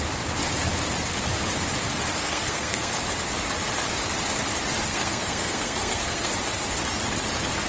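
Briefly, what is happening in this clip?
Steady rain falling throughout.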